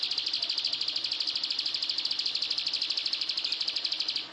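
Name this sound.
plain prinia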